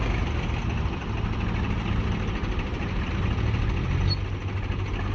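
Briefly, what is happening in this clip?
Swaraj tractor diesel engines running under load, pulling sand-loaded trailers through wet sand.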